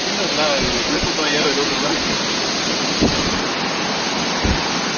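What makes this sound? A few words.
background noise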